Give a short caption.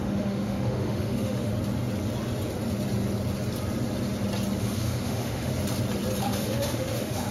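Metal spatula and utensil scraping and tapping on a steel teppanyaki griddle as eggs are scrambled, with scattered clicks. Under it runs a steady low mechanical hum.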